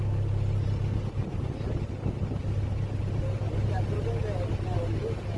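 Shikara boat's engine running steadily with a low, even hum as the boat moves along the water.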